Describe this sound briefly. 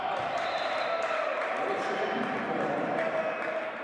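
Indoor volleyball play in a large echoing sports hall.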